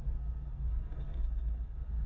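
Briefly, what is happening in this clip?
A 5.9 L Cummins straight-six turbodiesel runs under way, heard from inside the pickup's cab, while the G56 six-speed manual is shifted, and the engine note changes with the gears.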